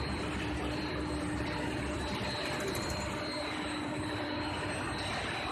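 Steel bar induction heating furnace line running: a loud, steady industrial noise with a constant high-pitched whine, and a fainter lower tone that comes and goes.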